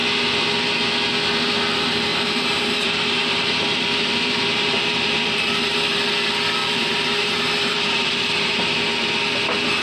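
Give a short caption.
Band sawmill running and cutting lengthwise through a log of fibrous terap timber, a kind of wood that blunts the saw blade quickly. A continuous rasping noise of the blade in the wood, with a steady machine hum and a few small knocks.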